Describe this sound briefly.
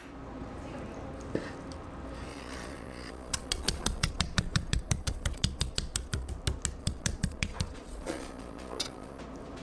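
Steel knife knocking against a wooden cutting board while slicing cooked steak. There are a couple of single sharp knocks.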